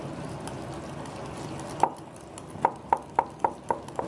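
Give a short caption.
Beaten eggs and sautéed vegetables being stirred together in a bowl.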